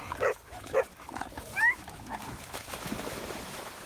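A dog barks three times in quick succession in the first two seconds, the last bark rising in pitch, followed by steady splashing as dogs run through shallow water.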